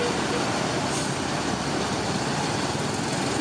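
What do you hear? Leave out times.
Diesel engine of a Mercedes-Benz intercity coach running steadily as the bus manoeuvres slowly across a bus terminal yard.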